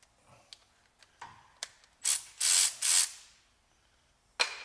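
Cordless ratchet running in three short bursts about two seconds in, driving down the bolt of an ECM wiring-harness connector. A few light clicks come before the bursts, and a single sharp knock comes near the end.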